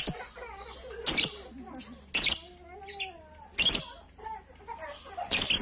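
Several lovebirds calling together: about five loud, sharp shrieks roughly a second apart, with high, rapid chirping chatter between them.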